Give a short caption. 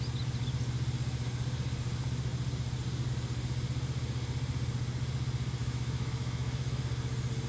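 Steady low rumble of idling truck engines, pulsing slightly.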